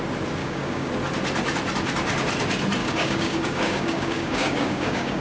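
Steady background hum, with a few faint short scrapes of a brush working oil paint on canvas.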